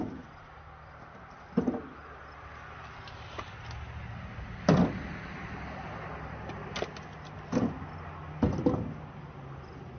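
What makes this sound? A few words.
firewood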